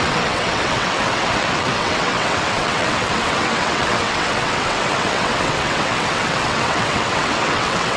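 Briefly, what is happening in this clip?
Steady rush of river water flowing over rocks.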